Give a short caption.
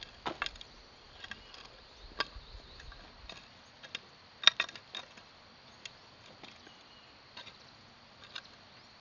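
Irregular sharp clicks and knocks.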